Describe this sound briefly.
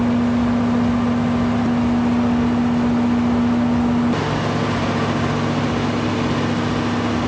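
Cummins VTA-1710 V12 diesel engine of a 500 kW generator set running at a steady speed.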